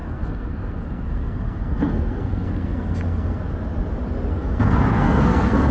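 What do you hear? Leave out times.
City road traffic.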